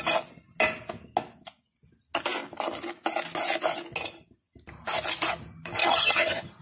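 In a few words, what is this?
spoon stirring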